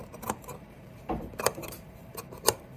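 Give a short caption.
Dressmaking shears cutting thin, slippery fabric: a few sharp clicks of the blades.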